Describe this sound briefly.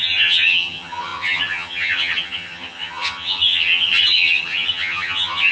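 Red-whiskered bulbul singing.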